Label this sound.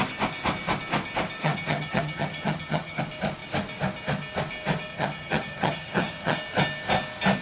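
steam locomotive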